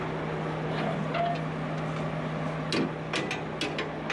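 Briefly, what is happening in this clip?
A large diesel engine.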